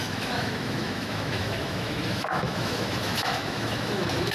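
Three sharp metallic clinks of kitchen utensils, about a second apart, over a steady low background hum.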